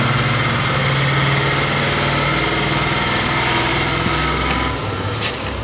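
A steady, engine-like motor hum runs under a constant hiss, shifting slightly in pitch about two-thirds of the way in. A few short, sharp clicks come near the end.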